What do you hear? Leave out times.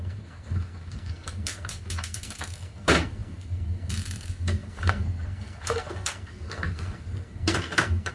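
Irregular clicks, taps and knocks of hard plastic parts and a screwdriver as a Roomba robot vacuum's housing and bumper are worked apart by hand, over a steady low hum.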